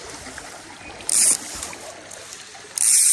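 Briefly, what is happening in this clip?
Small creek running with a steady soft hiss, broken by about seven short, high zipping hisses as fly line is stripped in by hand through the rod guides.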